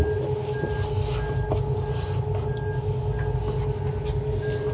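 Torqeedo electric outboard motor running for slow manoeuvring, a steady whine over a low rumble, with a few light clicks.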